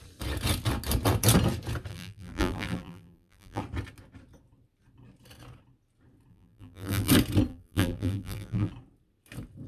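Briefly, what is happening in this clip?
Kitchen knife sawing through the crackling skin of a roasted pork leg (crispy pata) on a wooden cutting board: several bursts of crunching and scraping with short pauses between them. The crunch is the sign of a crisp, well-roasted skin.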